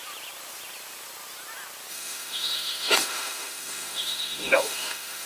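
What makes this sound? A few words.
golf club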